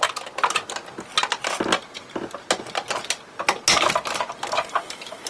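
Hard plastic parts of a RoboSapien robot toy clicking and clacking irregularly as they are handled and worked apart by hand, with one louder knock about three and a half seconds in.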